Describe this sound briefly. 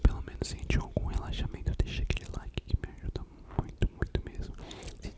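Close, unintelligible ASMR whispering right at the microphone, broken by many short, sharp clicks.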